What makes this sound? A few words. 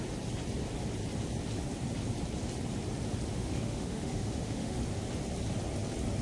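rain and flood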